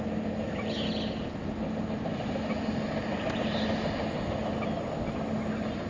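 New Holland TC54 combine harvester and a tractor running together, a steady engine drone with a constant hum.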